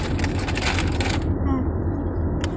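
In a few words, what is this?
car interior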